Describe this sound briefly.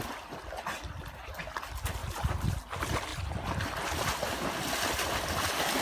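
Dogs wading and paddling through shallow river water, splashing and sloshing, over the steady rush of the water.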